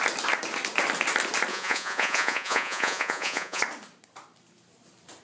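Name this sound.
applause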